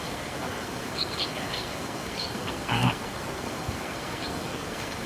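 Border collies at play, with one short dog vocal sound about three seconds in, over a faint steady outdoor hiss. Small birds chirp high and briefly in the background during the first half.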